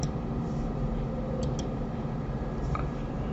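Computer mouse left button clicking in a few quick pairs (double clicks) near the start, about one and a half seconds in and near the end, faint over a low steady hum.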